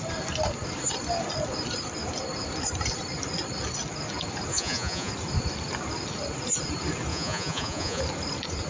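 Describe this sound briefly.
Crickets chirping steadily in a faint, fast high trill.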